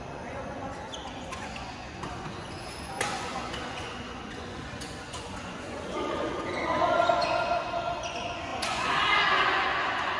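Badminton rackets striking a shuttlecock, a few sharp hits at irregular intervals, the loudest about three seconds in and near the end. Players' voices and chatter rise in the second half, echoing in a large sports hall.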